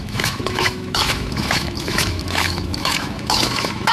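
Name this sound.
spoon and bowl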